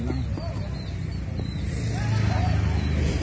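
Low rumble of a passing motor vehicle, growing louder from about halfway through, with faint distant voices.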